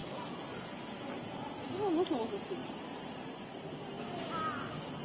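Steady high-pitched drone of insects, with faint, distant human voices rising and falling in the background.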